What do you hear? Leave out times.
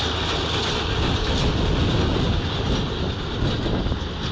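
Freeman self-propelled hay baler at work.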